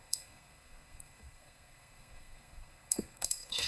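Sparse computer mouse clicks. There is one about a third of a second in and a faint one about a second in, then a quick run of several clicks a little after three seconds.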